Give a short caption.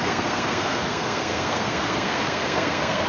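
Middle McCloud Falls, a wide curtain waterfall, pouring into its plunge pool: a steady rush of falling water.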